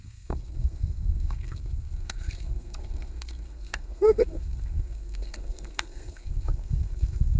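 Water pouring and trickling steadily, with scattered small splashes and clicks. About halfway through there is a brief, high, wavering vocal call.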